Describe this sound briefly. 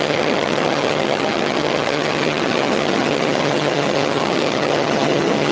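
Ocean surf washing steadily on the shore, swelling a little now and then.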